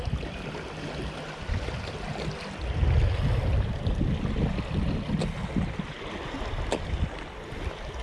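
Wind buffeting the microphone over small waves lapping on a rocky shoreline, with two sharp clicks in the second half.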